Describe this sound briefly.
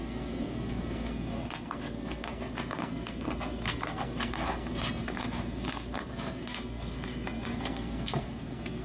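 Box-cutter knife cutting and scoring corrugated cardboard: irregular clicks and scratchy scrapes, over a steady low hum.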